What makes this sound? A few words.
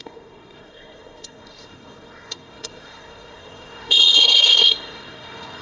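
ringing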